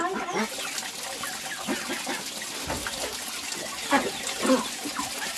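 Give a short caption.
Water splashing and pouring as a metal pot is rinsed by hand and tipped out.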